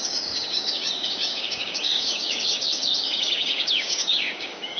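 A chorus of songbirds singing at once, with many quick overlapping chirps and whistles that thin out near the end.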